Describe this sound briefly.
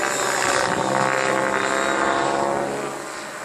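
Align T-Rex 700 radio-controlled helicopter in flight, its motor and rotor whine sounding in several tones. It grows louder as it passes close.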